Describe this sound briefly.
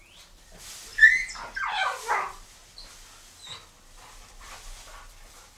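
Young dogs play-fighting.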